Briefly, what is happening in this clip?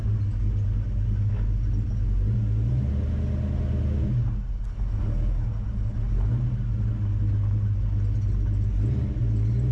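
The 396 big-block V8 of a 1968 Chevelle Super Sport running while the car is driven slowly, a steady deep rumble that rises and falls a little with the throttle.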